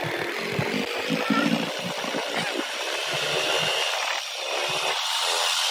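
Motor scooter's small engine running steadily on the move, with wind buffeting the microphone in irregular gusts.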